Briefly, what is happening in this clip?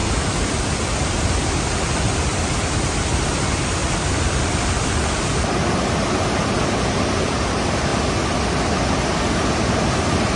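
Floodwater overflowing a reservoir spillway: a loud, steady rush of churning, spraying water. Its tone changes abruptly several times as the shots cut from one view of the torrent to another.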